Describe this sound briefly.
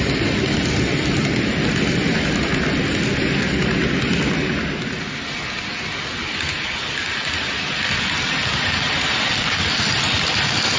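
N gauge model train running on the layout track: a steady, rain-like hiss and clatter of small wheels on the rails.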